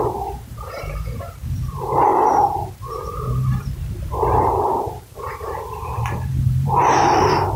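A man breathing hard from exertion while exercising with a heavy wooden stick: four loud exhales about two and a half seconds apart, with softer inhales between.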